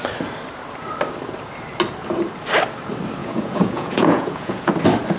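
Scattered light clicks and taps from pop rivets being handled and pushed into the holes of a plastic Scotty rod holder base, with one sharper knock about three and a half seconds in.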